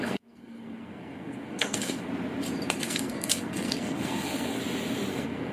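A Minuet cat hissing at a kitten: one soft breathy hiss about two-thirds of the way in, after a few light clicks and taps.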